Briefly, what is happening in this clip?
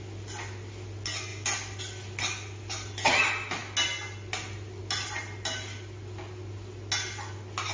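A spatula scraping and stirring chopped onions and tomatoes around a stainless steel kadai.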